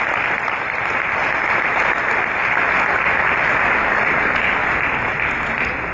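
Audience applauding: many hands clapping in a dense patter that tapers off near the end.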